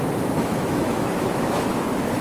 Solkan, Slovenija - Reka Soča
A windy, post-rainy take of the Soča river.
Recorded with Zoom H5 + AKG C568 B
Solkan, Slovenia, 7 June, ~17:00